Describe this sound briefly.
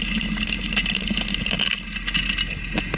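Suction nozzle of a 3-inch gold dredge, heard underwater, drawing in streambed gravel. Stones and grit click and knock into the intake over a steady hiss and hum from the running dredge. The clatter comes in busier stretches as the nozzle works into the material.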